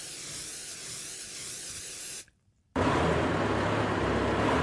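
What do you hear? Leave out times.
Tractor engine running steadily.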